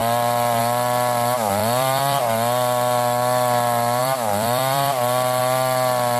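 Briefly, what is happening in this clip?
Two-stroke chainsaw ripping a mango log lengthwise, held at high revs.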